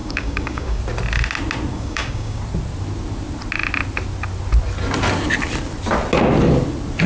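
Hot glue gun being worked over a plastic leaf-blower button, with scattered small clicks and short scrapes of the nozzle and hands on the plastic, and a louder scuff near the end.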